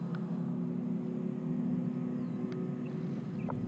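A steady low mechanical drone, like a distant engine running, with faint bird chirps and a few light clicks.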